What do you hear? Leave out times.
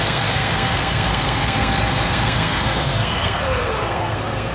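Power drill spinning a paint-covered canvas for spin art.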